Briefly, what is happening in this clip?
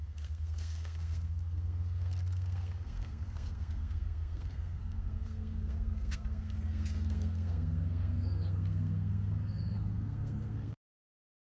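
A hand rustling and crackling through dry spruce needles and leaf litter on the forest floor, over a steady low rumble.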